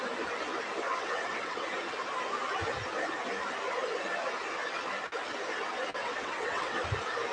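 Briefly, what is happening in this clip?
Steady hiss and background noise from an open microphone on a video call.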